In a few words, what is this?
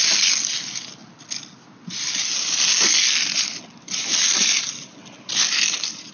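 dry leaves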